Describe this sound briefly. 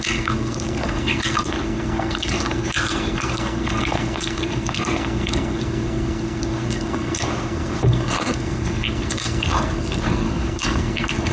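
Close-up eating sounds of a person chewing sauce-covered shrimp from a seafood boil: wet chewing, with scattered sharp smacks and clicks.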